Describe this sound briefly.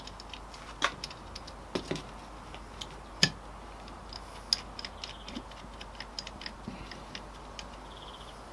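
Small metallic clicks and clinks of a steel connecting rod and its bearing cap being handled and fitted onto a VW air-cooled 1300 engine's crankshaft.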